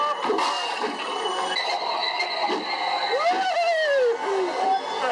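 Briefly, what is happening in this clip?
Haunted-house attraction audio: a dense mix of voices and effects.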